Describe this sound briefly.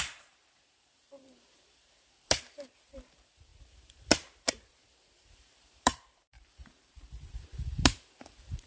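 A hand tool chopping in a slow, steady rhythm.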